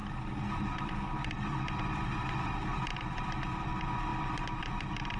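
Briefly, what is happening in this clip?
Mercedes-Benz Vito van driving: steady engine and road noise with a faint whine that wavers slightly in pitch.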